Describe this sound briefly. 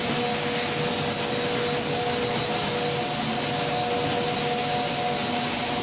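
Fish-feed extrusion production line running: a steady, loud drone of electric motors, fans and blowers, with several constant tones, one of them high-pitched.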